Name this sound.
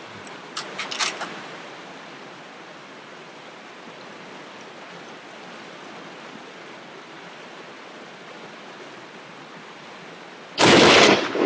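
rifle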